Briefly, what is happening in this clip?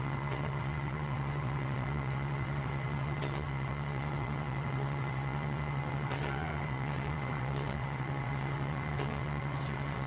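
Diesel railcar running along the line.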